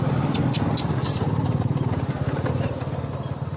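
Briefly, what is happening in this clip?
Steady high-pitched insect buzz in outdoor ambience.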